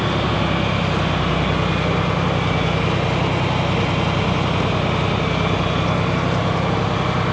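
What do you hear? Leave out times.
Farm tractor's diesel engine running steadily under load as it works its way out of a soft, wet hole it had started to sink into.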